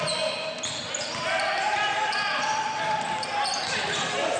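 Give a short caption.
Basketball being dribbled and bounced on a hardwood gym floor during play, with players' and spectators' voices echoing through the gym.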